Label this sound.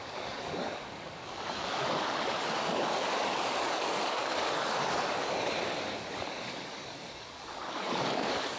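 waves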